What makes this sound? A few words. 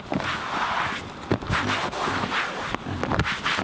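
tractor engine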